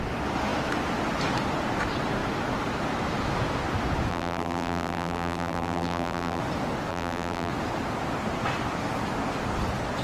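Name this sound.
starling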